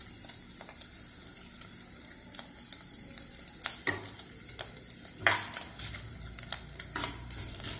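Sago pearls deep-frying in hot ghee, a steady faint sizzle, with a few sharp clicks as a metal slotted spoon knocks the pan, the loudest about four seconds in.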